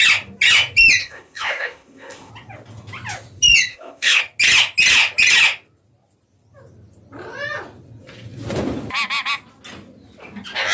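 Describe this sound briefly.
Alexandrine parakeets screeching.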